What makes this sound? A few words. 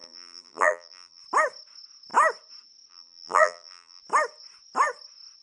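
dog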